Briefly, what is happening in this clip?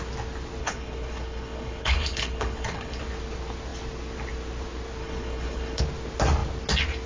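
A thin stick punching holes in the foil lids of small yogurt-drink bottles, one bottle after another.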